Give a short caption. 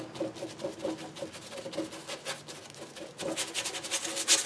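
Bristle brush scrubbing acrylic paint and gel medium across paper on a board, in two long spells of quick strokes.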